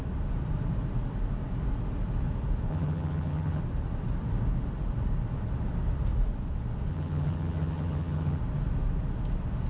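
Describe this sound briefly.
Steady running noise of a 2009 Jaguar XF's 2.7 twin-turbo diesel V6 on the move, heard from inside the cabin: a low engine hum mixed with tyre and road rumble.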